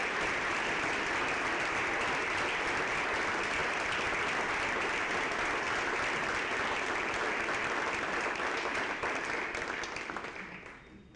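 A roomful of people applauding steadily, thinning out and dying away near the end.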